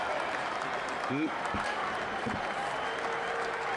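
Applause and crowd noise at a wrestling event, a steady crackly patter with no single loud event, and a brief rising vocal sound about one and a half seconds in.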